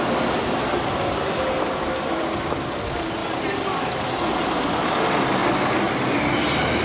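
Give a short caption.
Outdoor street ambience: motor traffic passing, the level swelling and easing as vehicles go by, with indistinct voices mixed in.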